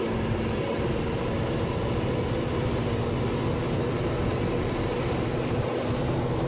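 Mercedes-Benz 2638 truck's diesel engine and road noise heard from inside the cab while driving at speed: a loud, steady drone with a low hum.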